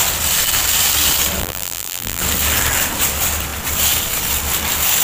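Thin polyethylene carrier bags rustling and crinkling in the hands as strips of them are knotted and pulled together, in short uneven bursts.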